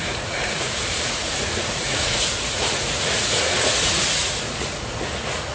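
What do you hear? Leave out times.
Clear plastic-film wings rustling and swishing through the air as the wearer spins.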